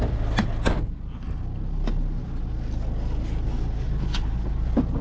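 Steady low engine and road rumble of a mini truck, heard from inside its cab, with a few sharp clicks or knocks: two close together about half a second to a second in, and one more past four seconds.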